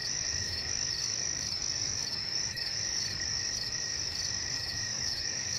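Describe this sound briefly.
A steady chorus of crickets and other night insects trilling at several pitches, the highest with a fast even pulse.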